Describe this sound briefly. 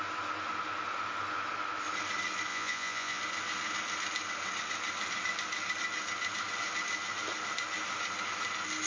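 Metal lathe running while a boring tool cuts the axle hole of a locomotive driving wheel, boring it just under size ready for reaming. It is a steady machine noise.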